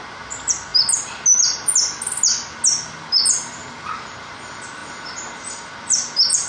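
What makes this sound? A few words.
goldfinch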